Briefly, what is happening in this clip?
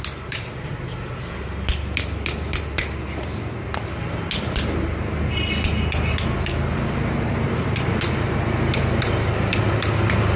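Sharp metallic taps of a small hammer striking a flat hoof-trimming blade held against a donkey's hoof. The taps come in irregular runs of a few quick strokes as the blade is driven through the hoof wall.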